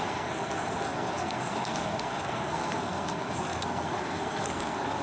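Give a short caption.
Puppy gnawing on a stick: scattered sharp clicks and cracks of teeth on wood.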